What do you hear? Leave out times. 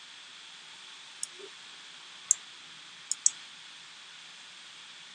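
Computer mouse clicks.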